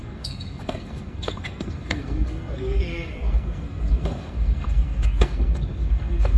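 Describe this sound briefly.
Tennis ball struck by rackets and bouncing on a hard court in a rally, a string of sharp pops, with wind rumbling on the microphone.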